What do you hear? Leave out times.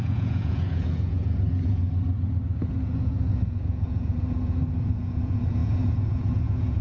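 GE ES44 diesel-electric freight locomotives (ES44C4 and ES44AH) passing slowly at close range: a loud, steady low diesel engine rumble.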